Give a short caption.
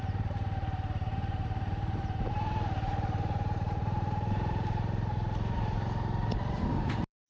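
Motorcycle engine running steadily while ridden along a dirt track, with a steady whine over a low rumble.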